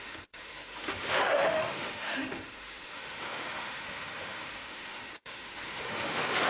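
Rough sea waves splashing and surging against a ship's side and boarding ladder, with two louder rushes of water, about one and a half seconds in and near the end.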